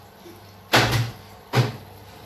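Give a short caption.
A series of sharp knocks and clatters, about six at irregular intervals, each with a short low ring, like kitchen things being handled.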